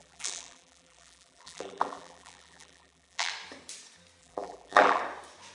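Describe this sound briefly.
Spruce shelf pieces being set down and shifted on a wooden workbench: about six separate wooden knocks and clacks.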